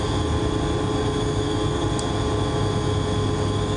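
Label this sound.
motor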